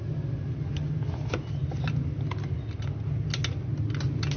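Scattered light clicks and knocks of a children's tricycle's plastic footrest being pulled down and folded back on its frame, over a steady low hum.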